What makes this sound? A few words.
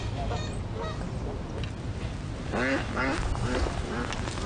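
waterfowl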